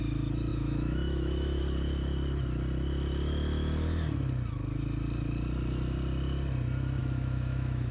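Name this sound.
dirt bike engine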